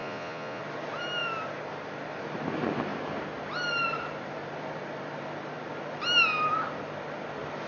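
Kitten mewing three times, thin, high-pitched calls about half a second each that rise at the start and dip at the end. The third mew is the loudest and longest.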